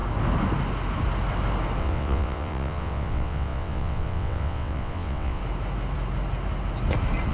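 Tow truck's engine running steadily as its winch drags a pickup truck backward off a hump. A sharp click about six and a half seconds in.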